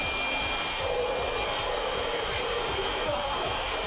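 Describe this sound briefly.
Leaf blower running steadily with a high-pitched whine, its nozzle blasting air into a man's mouth.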